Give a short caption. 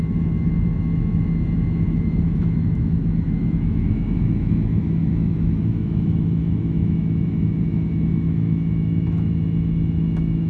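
Boeing 767-300ER jet engines running at takeoff power, heard from inside the cabin: a loud steady rumble with a low hum and a faint whine, over wheel rumble from the runway.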